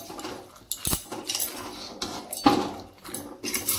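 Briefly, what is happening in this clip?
Long-handled metal spatula stirring thick jujube pickle in a metal kadai, with irregular clinks and scrapes of metal on the pan.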